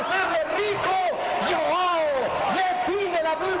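A male football commentator's excited, shouted calling over steady stadium crowd noise.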